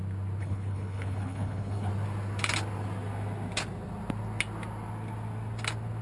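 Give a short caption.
Metal tool clicking and scraping inside a mortise lock, working the cam through the hole left by the pulled cylinder.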